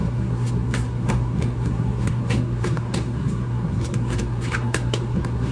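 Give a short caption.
A deck of large oracle cards being shuffled by hand: a steady run of quick, irregular card clicks and slaps. A low steady hum runs beneath.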